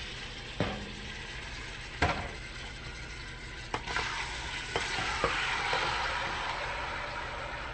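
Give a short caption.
Marinated chicken pieces sizzling as they drop into hot curry oil in a stainless steel pot.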